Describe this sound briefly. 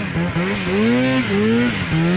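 Mountain snowmobile's two-stroke engine revving up and down again and again as the throttle is worked through deep powder.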